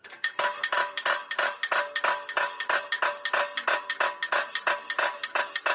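Rapid, evenly spaced metallic clinks, several a second, each with a ringing tone, from steel parts being worked in a hydraulic shop press while a bearing race is pressed into a bus front hub.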